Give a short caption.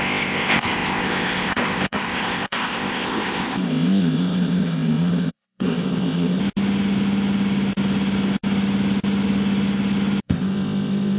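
A fire engine's motor running steadily, driving the pump that feeds a hose line.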